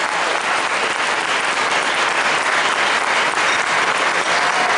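Audience applauding steadily: many hands clapping together as a dense, even patter.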